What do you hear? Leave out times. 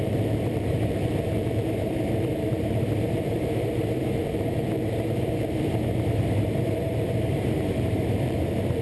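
Light aircraft's piston engine and propeller running steadily in level flight, an even, unchanging pitch with air rushing past the airframe.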